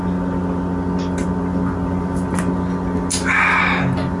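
A man gulping down beer from a glass, with a few faint swallowing clicks, then one breathy exhale about three and a half seconds in as he finishes. A steady low hum runs underneath.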